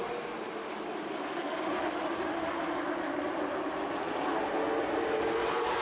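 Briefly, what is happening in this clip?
A field of V8 stock cars running around the short track in a group, their engines blending into one steady drone.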